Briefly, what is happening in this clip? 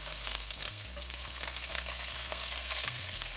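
Small Guyana black shrimps frying in hot oil in a nonstick wok: a steady sizzle full of small crackles, stirred with a wooden spatula.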